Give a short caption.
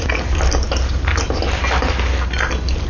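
Close-miked chewing and wet mouth clicks.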